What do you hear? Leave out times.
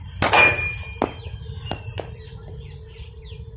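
Cricket bat striking the ball in net practice.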